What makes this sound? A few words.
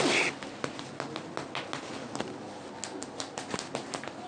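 percussion tool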